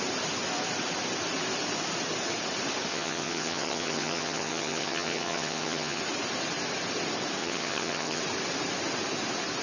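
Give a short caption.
Small waterfall rushing steadily over rocks, water cascading down a rocky chute.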